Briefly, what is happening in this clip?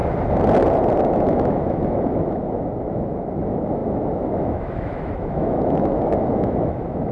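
Wind rushing over the microphone of an action camera riding on a radio-controlled model glider in gliding flight.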